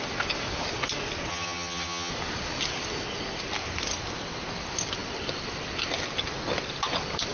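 Scattered small clicks and taps over faint background noise, with three louder sharp clicks close together about six and a half seconds in.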